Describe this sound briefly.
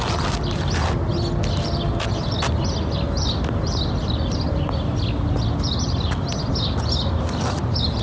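Flat shoes dragged and scuffed along a concrete sidewalk: gritty scraping of the soles on the pavement with irregular small clicks and taps.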